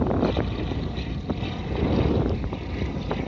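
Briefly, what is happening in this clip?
A steady low engine drone.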